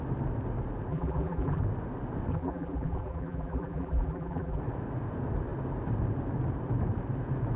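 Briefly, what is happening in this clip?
Steady road and engine noise of a car driving.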